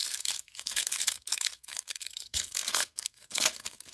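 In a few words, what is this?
foil wrapper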